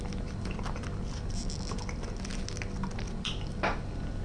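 Crinkling and crackling of a shiny foil candy wrapper being handled between the fingers, in many small clicks, with soft chewing underneath.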